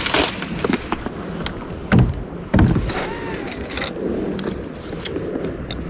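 Handling noise in a plastic sit-on-top fishing kayak while a baitcasting rod is cast: two heavy knocks a little over one and a half seconds in and again about half a second later, then a few light clicks, over a low steady rumble.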